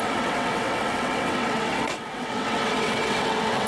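Cooling fan of a Hitbox Multimig 200 Syn inverter MIG welder running with a steady hum, with one sharp click about two seconds in.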